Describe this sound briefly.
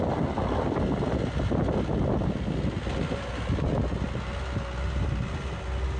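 JCB Robot skid steer loader's diesel engine running steadily as the machine drives and turns across gravel, with irregular knocks and rattles throughout.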